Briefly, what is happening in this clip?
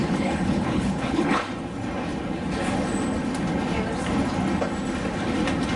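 Steady rolling noise heard inside a vintage wooden passenger coach moving along the track: a continuous rumble of wheels on rail, broken by a few sharp knocks.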